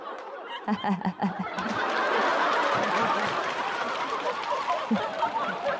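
Studio audience laughing at a punchline, breaking into applause about two seconds in, with laughter and clapping going on together after that.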